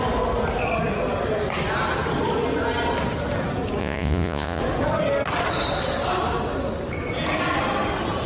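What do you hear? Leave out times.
Badminton rackets hitting a shuttlecock during a doubles rally, a few sharp hits that ring out in a large gym hall, over background voices.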